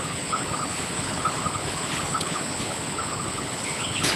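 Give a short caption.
Outdoor undergrowth ambience: a steady high insect buzz with faint repeated chirping.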